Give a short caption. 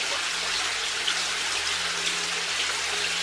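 Shallow stream water running and trickling along the floor of a stone-lined tunnel, a steady rushing hiss.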